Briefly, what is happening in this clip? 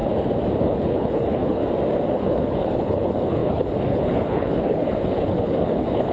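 Steady wind rush on the microphone of a camera carried by a tandem paraglider climbing in flight, a dull buffeting roar with no engine tone in it.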